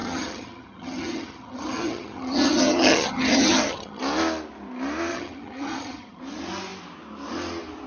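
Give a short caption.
A Chevrolet Camaro convertible doing donuts, its engine revved up and down over and over as the rear tires spin and screech.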